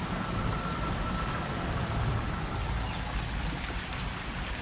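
Wind buffeting the microphone with a low rumble over a steady hiss of rain. A faint, thin steady tone fades out about halfway through.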